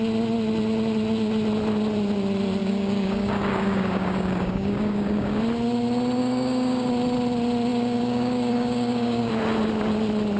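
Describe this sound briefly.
Quadcopter's brushless motors and propellers humming steadily in flight.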